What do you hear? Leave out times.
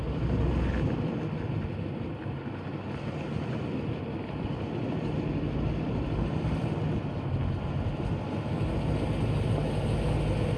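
2010 Land Rover LR4's V8 engine running at low revs as the truck crawls over rock.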